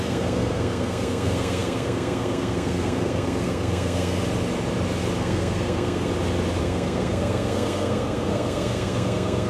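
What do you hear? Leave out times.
Motorboat engine running steadily at speed, a low hum under the rush of water and wind buffeting the microphone.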